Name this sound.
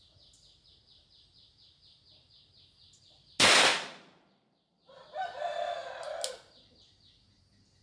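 revolver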